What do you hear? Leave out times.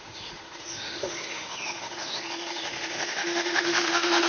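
Live-steam garden-scale A4 Pacific locomotive running past.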